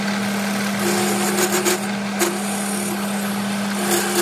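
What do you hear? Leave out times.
A steady low mechanical hum holding one pitch throughout, over background traffic-like noise.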